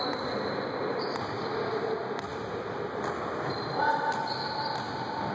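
Basketball game in an echoing gym: the ball bouncing on the court, scattered short high squeaks from players' shoes, and players' voices.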